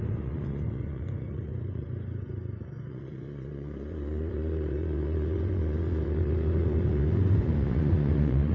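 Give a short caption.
Motorcycle engine running while being ridden, a steady hum with road noise.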